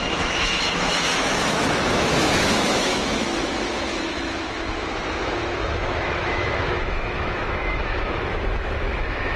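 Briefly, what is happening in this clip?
Airbus A330-300 airliner's General Electric CF6-80E1 turbofans passing low overhead on landing approach, their whine falling in pitch as it goes by. After touchdown the engine noise swells again with rising tones, as reverse thrust spools up while the jet rolls out.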